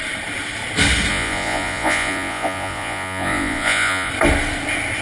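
Ice hockey play near the net: skate blades scraping the ice under a steady rink hiss, with a few light stick knocks and one sharp, loud crack about three-quarters of the way through.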